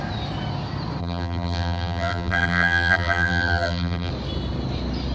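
A rooster crowing once, about one and a half seconds in: a few short notes, then a longer held note that drops at the end.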